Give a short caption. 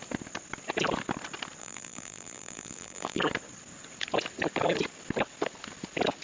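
Steel mount bar and rubber mower tire working against each other on a manual tire changer as the tire bead is levered onto the rim.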